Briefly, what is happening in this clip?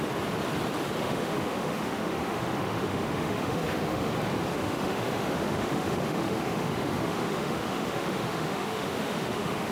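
Sea surf: waves breaking and washing over a rocky shore, a steady unbroken rush of water with no distinct single crashes.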